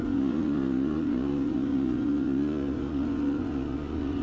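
Beta Xtrainer 300 single-cylinder two-stroke dirt bike engine, fitted with an FMF Gnarly pipe, running steadily under light throttle, its pitch wavering up and down a little as the throttle is worked.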